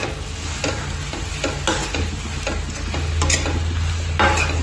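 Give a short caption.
Vegetables being stirred and scraped around a kadhai with a spatula, sizzling lightly in the hot pan, with occasional sharp clinks of the spatula against the pan.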